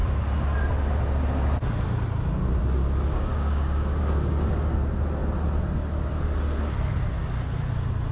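Motorcycle running steadily while being ridden, its engine hum mixed with road and wind noise.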